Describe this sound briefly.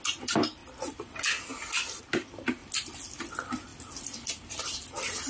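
Close-miked eating sounds: lip smacks, chewing and wet squishes of rice and curry being mixed and eaten by hand, as a string of short, irregular clicks and smacks.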